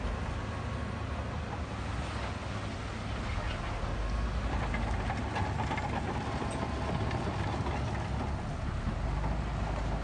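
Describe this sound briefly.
Diesel engines of heavy earthmoving machines running steadily under work, with a wavering higher tone coming and going over the engine noise.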